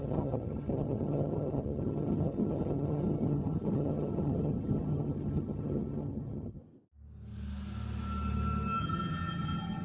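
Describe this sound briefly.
Wind blowing across the camera microphone over small waves breaking and washing on a beach.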